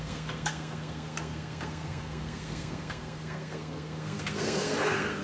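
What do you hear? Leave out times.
Tyre-changing machinery at work as a tyre is demounted from its alloy rim.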